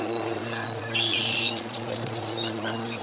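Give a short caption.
Small birds chirping.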